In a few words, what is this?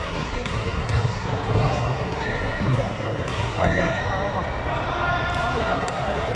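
badminton racket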